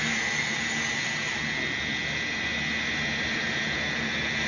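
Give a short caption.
Sunnen cylinder honing machine running, its spindle turning a hone inside an air-cooled motorcycle cylinder barrel that is stroked back and forth by hand: a steady motor hum with a high whine that wavers up and down.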